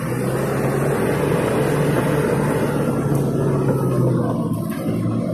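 Diesel engine of a small crawler bulldozer running steadily under load as the machine drives through soft mud.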